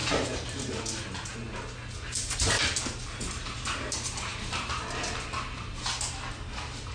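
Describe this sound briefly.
American bulldog barking at animals on the television.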